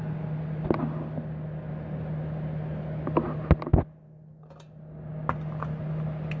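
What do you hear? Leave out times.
A steady low hum.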